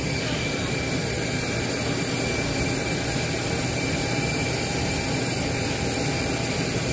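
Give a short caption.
Steady jet-aircraft noise: an even rumble with several high whining tones held over it, at a constant loud level.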